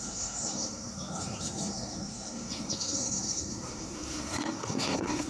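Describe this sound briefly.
Forest ambience.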